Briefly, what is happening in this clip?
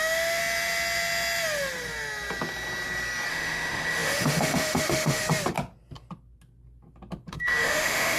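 Cordless drill/driver driving long wood screws to pull a GFCI receptacle into its wall box, run in several bursts. The motor whines up to speed and winds down each time.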